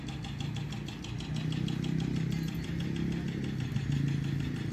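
An engine running steadily at idle: a low, even hum with a fast, regular ticking over it.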